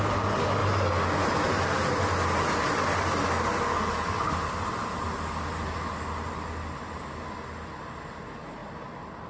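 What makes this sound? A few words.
train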